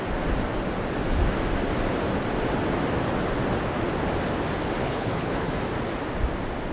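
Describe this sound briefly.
Sea waves and wind making a steady rushing noise.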